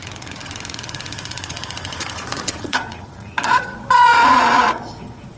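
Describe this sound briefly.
Mountain bike's rear freehub ratcheting as the bike coasts.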